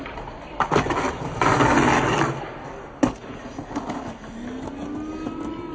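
Skateboard popped onto a stone ledge with a couple of clacks, then a loud scrape of about a second as the board grinds or slides down the ledge, and a sharp clack as it comes down on the paving. From about halfway in, a passing motor vehicle hums, its pitch falling.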